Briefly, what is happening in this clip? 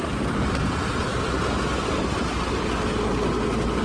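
Road and traffic noise from moving motor vehicles on a paved street.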